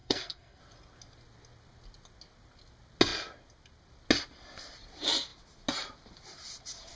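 Four sharp knocks with quieter rustling and scraping between: a plastic bowl of wet acorn meal being handled at a stainless kitchen sink.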